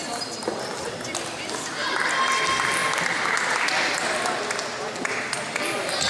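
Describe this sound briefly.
Scattered sharp clicks of table tennis balls bouncing on tables and off paddles, over indistinct voices of people in the hall.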